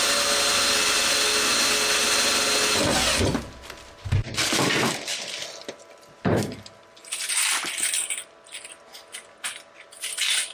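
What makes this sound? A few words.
drill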